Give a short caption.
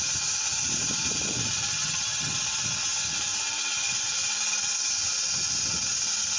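Wind-driven pig scarer: a propeller on a pole spinning fast, its striking clatter running together into one continuous rattle. Wind buffets the microphone underneath.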